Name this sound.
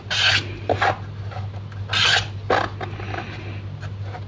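marker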